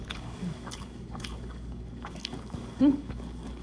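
A person chewing food with scattered soft wet mouth clicks and smacks. About three seconds in comes a short, questioning "hm?", the loudest sound.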